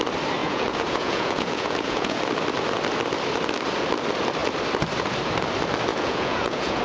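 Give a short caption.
Fireworks display in a dense barrage: a continuous run of rapid bangs and crackles with no pauses between them.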